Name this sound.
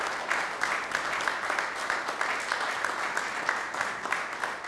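applause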